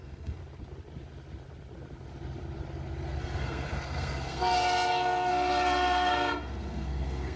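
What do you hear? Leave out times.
Canadian National intermodal freight train with EMD diesel locomotives (SD70M-2 and SD75I) passing.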